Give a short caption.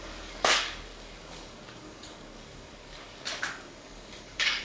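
A few short, sharp rustling clacks of small objects being handled close to the microphone.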